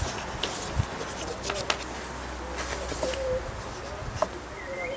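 Hands handling the plastic air intake hose and air filter box in a car's engine bay: a few sharp clicks and knocks. Birds chirp faintly in the background.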